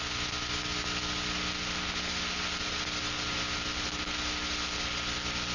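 Steady hiss with a low, steady hum and a few faint clicks: the background noise of an old broadcast recording, with no programme sound over it.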